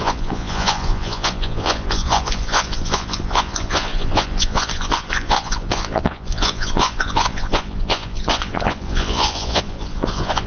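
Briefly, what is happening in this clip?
Close-miked biting and chewing of a chunk of hard ice, with dense, rapid crunching and crackling.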